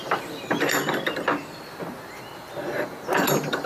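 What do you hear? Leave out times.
Bench vise with plywood jaw pads being worked on a small loudspeaker driver, squeezing its loose riveted frame back together. It makes a series of irregular sharp clicks and knocks, some in quick clusters, with quiet room noise in between.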